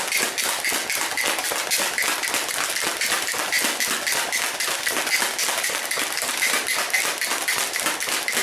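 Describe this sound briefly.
Plastic protein shaker bottle holding whey powder, creatine and water, shaken hard and fast.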